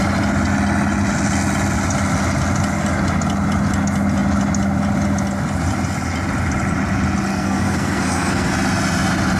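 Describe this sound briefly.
Fiat 880/5 DT tractor's diesel engine running steadily under load while driving a Claas small square baler through barley straw.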